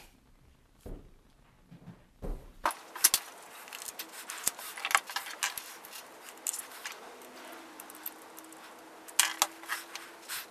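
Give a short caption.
Paper gift bag and tissue paper rustling and crinkling in bursts as presents are lifted out and boxes are handled.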